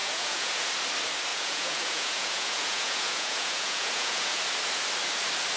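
Waterfall pouring down a cliff into a rocky pool: a steady rush of falling water.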